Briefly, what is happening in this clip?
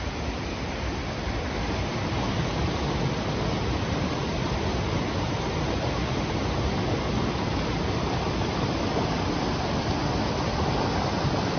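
Clear mountain stream rushing over rocks and boulders in small cascades: a steady wash of water that grows gradually louder.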